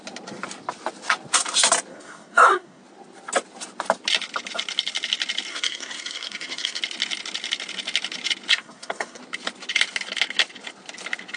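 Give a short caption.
Plastic and metal parts of a motorcycle airbox being handled: many small irregular clicks, knocks and rattles.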